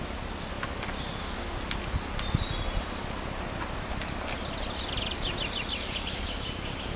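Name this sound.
insect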